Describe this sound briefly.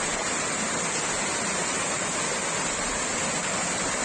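Steady rushing of a forest stream's flowing water, with a few faint ticks.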